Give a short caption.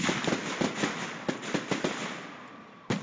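Aerial fireworks launching and bursting in rapid volleys: sharp bangs with crackling between them.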